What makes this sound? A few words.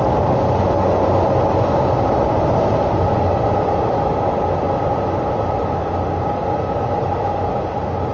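train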